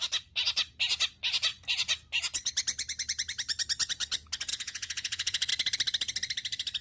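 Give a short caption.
Caged songbird singing: a few falling whistled notes.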